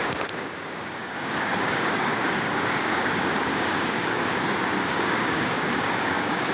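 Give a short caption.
Rushing whitewater of a flooded creek.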